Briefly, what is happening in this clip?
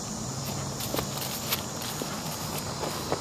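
Footsteps of a person walking across grass, a run of faint irregular steps and soft knocks over a steady high hiss.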